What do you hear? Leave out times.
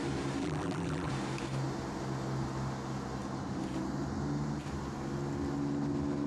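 A diesel multiple-unit train passes along the platform with a loud, rising rush of wheels and engine that holds.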